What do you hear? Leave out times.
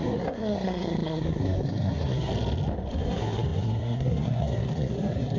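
Compact demolition derby car's engine, heard from inside the car, running loudly and revving up and down as the car maneuvers.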